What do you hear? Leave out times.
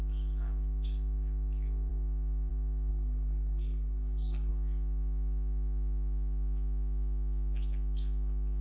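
Steady electrical mains hum on the recording, with a few faint scattered clicks over it.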